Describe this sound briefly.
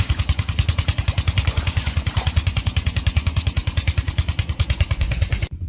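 Chinese Peter-type 16-horsepower single-cylinder diesel engine running a tube-well pump, a steady rapid thudding, with water gushing and splashing from the pump outlet.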